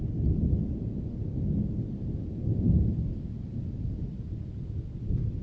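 Thunder rolling: a low rumble that swells and fades, loudest about two and a half seconds in.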